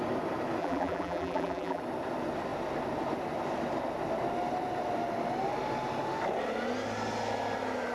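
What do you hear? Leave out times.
Tatra heavy off-road trucks' air-cooled diesel engines labouring hard under load as they climb a steep dirt trench, the engine note rising and falling as the drivers rev.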